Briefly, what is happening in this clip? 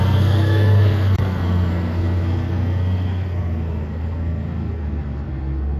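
Diesel engine of a 2005 Pierce Arrow XT fire engine running low and steady, growing slowly louder as the truck moves.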